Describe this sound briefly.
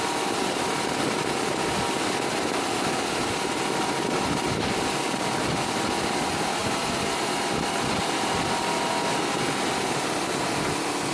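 Can-Am Ryker three-wheeled motorcycle cruising at a steady speed: even road and wind noise with the engine running underneath as a faint steady tone.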